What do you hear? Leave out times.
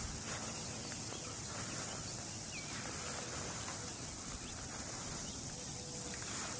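Rural outdoor ambience: a steady high-pitched insect hum, with faint bird chirps scattered through it.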